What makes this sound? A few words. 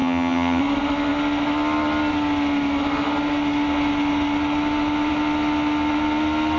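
motorcycle engine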